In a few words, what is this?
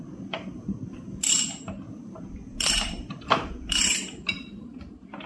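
engine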